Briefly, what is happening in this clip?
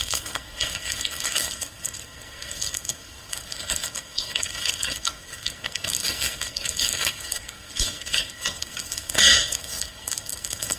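Hands squeezing, stretching and folding glossy slime mixed with foam beads: sticky, crackly tearing and crinkling that comes and goes.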